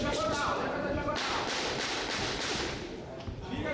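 Boxing gloves landing in a quick flurry of sharp slaps, about six in a second and a half, with shouting voices around them.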